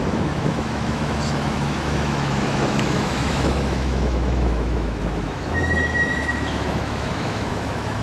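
Street traffic: cars driving past close by, their engine hum swelling and loudest about three to four seconds in. A brief thin high tone sounds about five and a half seconds in.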